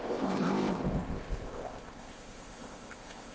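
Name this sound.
river water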